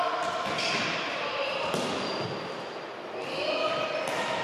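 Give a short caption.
An indoor futsal game echoing in a sports hall: players' voices calling and shouting.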